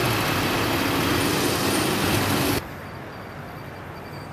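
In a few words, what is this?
traffic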